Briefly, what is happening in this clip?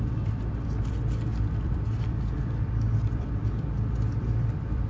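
A steady low rumble, like a motor running nearby, with faint scattered scratching and rustling of kittens playing on cardboard.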